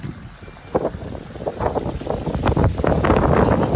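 Gusty storm wind buffeting the microphone in a rough, low rumble, rising sharply about a second in.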